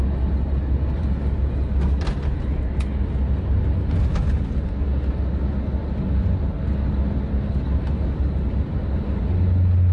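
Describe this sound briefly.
Steady low rumble of a double-decker highway bus cruising on an expressway, engine and road drone heard from inside the cabin.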